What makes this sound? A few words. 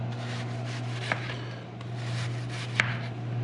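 knife chopping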